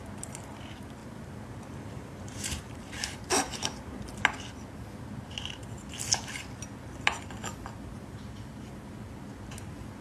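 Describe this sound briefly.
A large knife slicing through a seared ribeye steak on a wooden cutting board: irregular short scrapes and sharp clicks as the blade cuts through and meets the board, over a steady low background noise.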